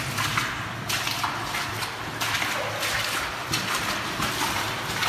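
Footsteps wading and splashing through shallow water in a concrete culvert tunnel, an uneven stride of sloshes about every half second, over a steady low hum.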